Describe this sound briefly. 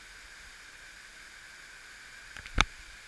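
A shallow stream running over rocks, a steady faint rush.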